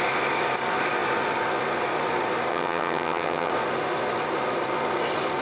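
Bridgeport vertical milling machine spindle running with a quarter-inch drill bit cutting a pilot hole through a metal bar, a steady drilling noise as the chips come off.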